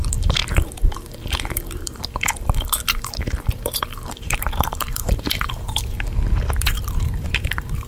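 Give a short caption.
Chewing gum close to the microphone: a dense, irregular run of wet smacks and clicks.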